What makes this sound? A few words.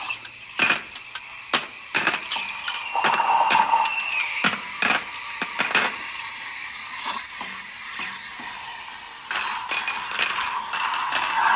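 dishes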